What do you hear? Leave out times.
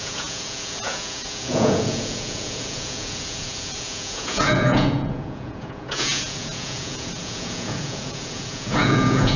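SafanDarley E-Brake B servo-electric CNC press brake running through its motions: several short bursts of servo drive whirring as the machine moves, over a steady hiss.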